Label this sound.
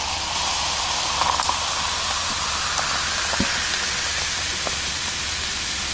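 sizzle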